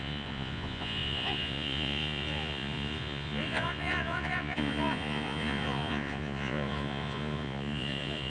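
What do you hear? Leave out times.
Players and spectators at an outdoor football match shouting and calling out.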